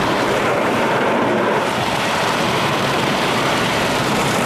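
PDQ Tandem automatic car wash spraying water over the car, heard from inside the cabin: a loud, steady rush of water beating on the roof, sunroof and windshield.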